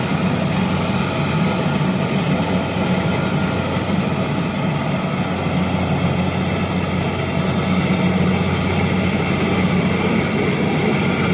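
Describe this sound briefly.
Kubota DC70 tracked combine harvester's diesel engine running steadily as the machine drives.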